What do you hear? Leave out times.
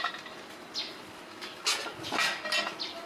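Cast-iron Dutch oven lid being set onto the pot with a metal lid lifter.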